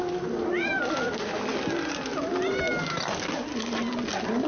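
Many stray cats meowing over one another while they crowd and scramble for cat food, with repeated short rising-and-falling meows. A brief burst of noise comes about three seconds in.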